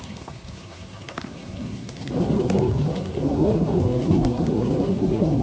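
Rain falling, with scattered drops ticking close by. About two seconds in, a rumble of thunder starts and carries on, much louder than the rain.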